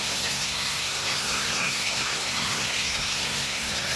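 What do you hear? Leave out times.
Masala-coated chicken pieces frying in hot oil in a pan: a steady sizzle.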